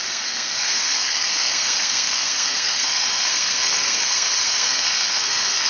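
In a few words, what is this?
drill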